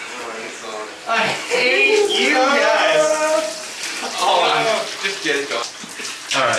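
A shower running steadily in a tiled bathroom, with young men's voices and laughter over the water, loudest from about one to three seconds in.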